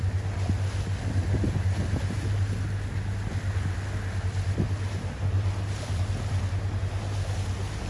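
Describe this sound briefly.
Steady low hum under wind buffeting the microphone and a rush of water, like a boat under way on open sea.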